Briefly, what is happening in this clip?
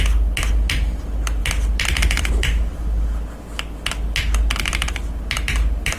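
Modded Fantech MAXFIT61 mechanical keyboard with lubed Outemu red switches, foam and tape mods and Cherry-profile keycaps, a few keys tapped rapidly in fast rhythmic runs of keystrokes.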